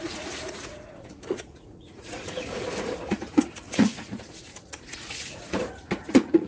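Irregular footsteps and scuffs on stone and gravel with several sharp knocks, the loudest about four seconds in and near the end. A bird calls faintly in the background during the first second or so.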